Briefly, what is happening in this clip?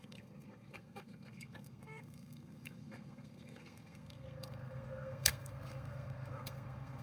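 Meat cleaver chopping chicken pieces on a wooden block.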